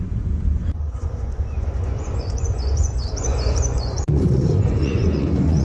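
A small bird singing a quick run of high, repeated chirps over a low background rumble. About three and a half seconds in, the background changes abruptly and grows louder.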